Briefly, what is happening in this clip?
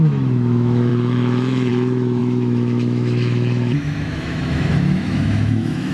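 Diesel pickup engines under hard acceleration: first a 2005 Dodge Ram 2500's Cummins turbo-diesel launching at full throttle.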